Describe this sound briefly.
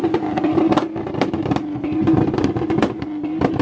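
Turbocharged Toyota Supra's engine held at high revs on a two-step launch limiter, its exhaust banging and popping in rapid, irregular cracks.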